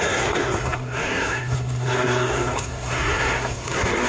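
A person's heavy, rhythmic breathing while climbing a steep slope, about one breath every second, with a few faint ticks between breaths.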